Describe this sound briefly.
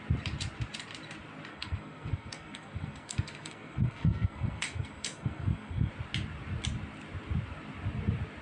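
Sharp metallic clicks from an ASG Dan Wesson 715 airsoft revolver being handled: cartridge shells going into its swung-out cylinder and the cylinder closing, about a dozen separate clicks, some in quick pairs. A low, uneven rumble runs under them.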